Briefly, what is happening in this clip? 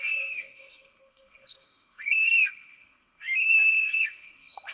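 African hawk-eagle calling.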